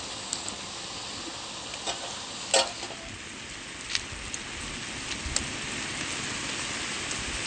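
Red pomegranate mixture boiling hard in a wide metal pan over a wood fire: a steady bubbling hiss that slowly grows louder. There is one sharp knock about two and a half seconds in, and a few small ticks.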